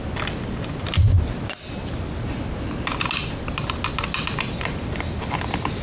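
Light clicking and tapping of a Phillips screwdriver working the small screws on a motorcycle fuel pump assembly's plastic housing, in quick irregular runs, with a dull thump and then one sharper knock about one and a half seconds in.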